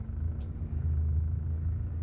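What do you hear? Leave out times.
Volvo B7TL bus's 7.3-litre D7C diesel engine heard from inside the passenger saloon.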